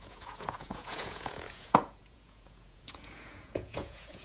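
Hands lifting headphones out of their cardboard box: soft rustling and scattered light clicks of handling, with one sharper click about two seconds in.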